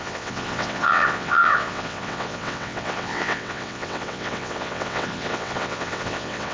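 A crow cawing: two quick caws about half a second in, then a fainter one a couple of seconds later, over a steady hiss.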